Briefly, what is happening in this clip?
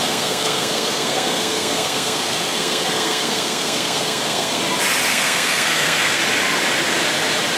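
Steady hiss from a JR 185 series electric train standing at the platform, mixed with station background noise.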